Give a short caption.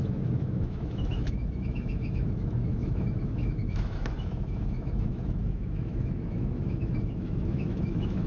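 Airliner cabin noise heard from a window seat over the wing: the jet engines and the rolling airframe give a steady, even low rumble as the plane moves along the ground.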